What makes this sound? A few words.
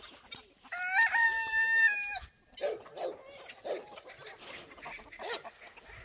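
chicken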